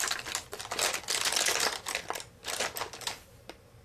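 Makeup brushes and cosmetics being rummaged through by hand: irregular clicking, light clattering and rustling, busiest in the first couple of seconds, with a single sharp click near the end.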